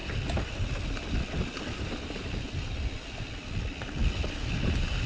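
Mountain bike rolling fast over a bumpy dirt trail, its tyres and frame rattling and knocking, with wind buffeting the microphone.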